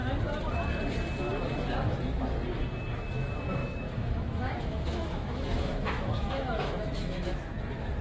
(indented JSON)
{
  "title": "Bielefeld, Hauptbahnhof, main station - fast food restaurant",
  "date": "2012-04-20 18:30:00",
  "description": "Bielefeld, Hauptbahnhof, main station. noisy atmosphere at MacDonalds, beeping sounds all over.\n(tech note: Olympus LS5, OKM2+A3, binaural)",
  "latitude": "52.03",
  "longitude": "8.53",
  "altitude": "118",
  "timezone": "Europe/Berlin"
}